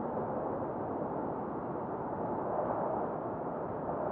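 Steady, even rushing noise of a snowfall ambience track, with no distinct events and no change in level.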